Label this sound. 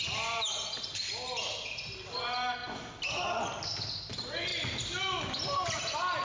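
buzzer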